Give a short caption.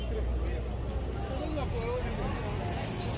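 Indistinct conversation of several people talking at once.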